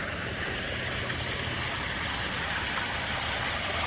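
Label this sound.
waterfall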